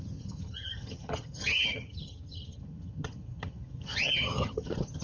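A dog whining in a few short, high-pitched whines, the loudest about three and a half seconds in.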